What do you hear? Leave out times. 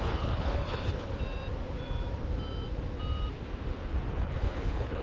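Airflow buffeting the microphone in flight.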